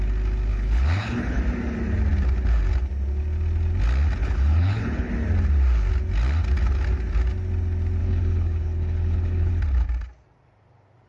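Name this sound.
car exhaust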